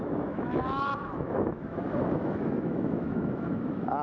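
Steady rushing noise of wind on the microphone while skiing across snow, with a short rising pitched sound about a second in.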